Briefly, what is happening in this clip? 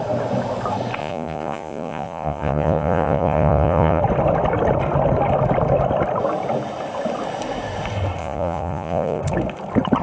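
Scuba diver breathing through a regulator underwater.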